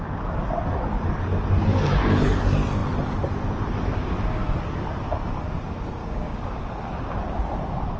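Street traffic: a motor vehicle's engine passes close by, loudest about two seconds in, over a steady hum of traffic.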